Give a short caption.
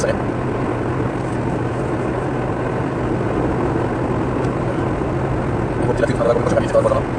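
Steady road and engine noise heard from inside a car's cabin while cruising at about 88 km/h on an expressway: a constant low drone under a wide even rush of tyre noise.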